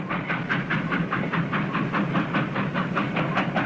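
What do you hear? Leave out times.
Steam locomotive running at speed.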